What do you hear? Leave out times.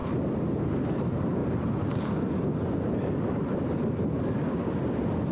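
Strong wind rushing over the microphone of a camera on a moving bicycle: a loud, steady low rumble.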